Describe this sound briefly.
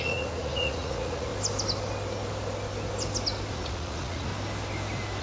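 Songbirds singing: many short, high, down-slurred chirps at irregular intervals, with a lower twittering trill, over steady wind noise and a low steady hum.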